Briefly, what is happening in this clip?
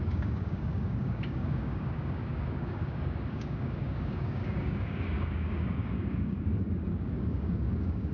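Automatic car wash tunnel machinery heard from inside the car.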